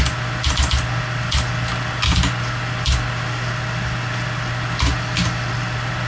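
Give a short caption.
Typing on a computer keyboard.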